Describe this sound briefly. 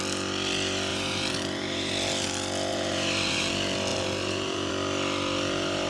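Petrol brush cutter running steadily as it cuts grass and weeds, its engine note holding level while the higher whir of the cutting head wavers up and down.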